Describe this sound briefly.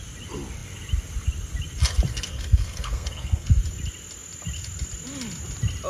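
Night insect chorus: a steady high trill with rows of quick repeated chirps beneath it, over scattered low thumps and scuffling.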